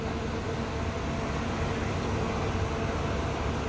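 Coach bus idling: a steady engine rumble with a constant hum over it.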